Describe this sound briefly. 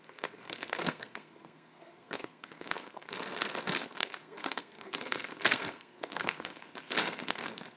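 Family-size Doritos foil chip bag crinkling and rustling in irregular bursts as it is moved and pressed about.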